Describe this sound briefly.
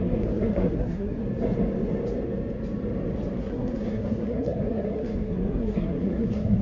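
Seoul Metro Line 3 subway train heard from inside the car while running between stations.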